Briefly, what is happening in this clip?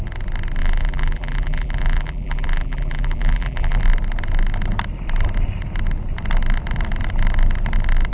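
Car driving on a dirt and gravel road: a steady low rumble of tyres and engine.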